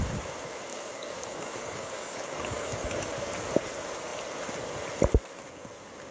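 Steady wind and rain of a heavy thunderstorm, with short low gusts buffeting the microphone near the start. Sharp knocks stand out about three and a half seconds in and twice in quick succession about a second and a half later.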